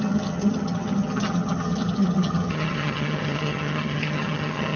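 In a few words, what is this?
draining fuel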